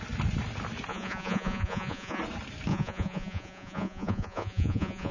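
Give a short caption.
Eggs and small lizards frying in a large metal wok: a steady crackle full of small pops and ticks.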